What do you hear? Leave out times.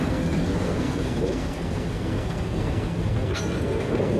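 Diesel locomotive pulling tank cars slowly past at close range: a low engine rumble with its bell ringing at a steady beat.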